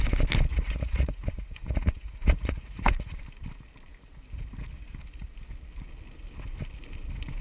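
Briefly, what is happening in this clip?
Mountain bike riding over a rough dirt trail: a continuous rumble of tyres and wind on the microphone, broken by frequent sharp knocks and rattles as the bike jolts over bumps.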